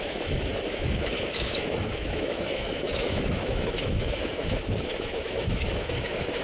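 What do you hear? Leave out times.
Cross-country skis gliding on a groomed snow track with a steady hiss and rumble.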